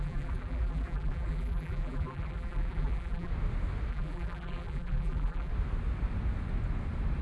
林森公園, Taipei City - Night in the park
Night in the park, Traffic Sound
Please turn up the volume
Binaural recordings, Zoom H4n+ Soundman OKM II